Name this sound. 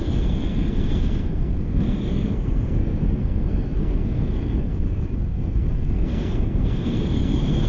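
wind noise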